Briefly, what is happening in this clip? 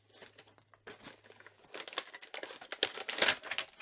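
Hands opening a cardboard toy box and pulling out its clear plastic tray.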